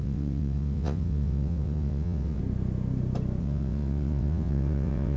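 Steady low hum of an engine or motor running at an even idle, with two faint clicks, about a second and about three and a half seconds in.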